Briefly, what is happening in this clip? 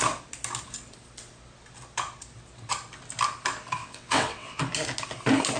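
Irregular clicks and light knocks from hands handling a plastic bullhorn: its battery cap is taken off and refitted, and its wire latch is worked.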